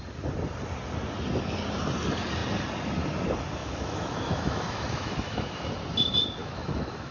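Road and wind noise from a moving vehicle in traffic: a steady low rumble with uneven crackle. A brief high squeal comes about six seconds in.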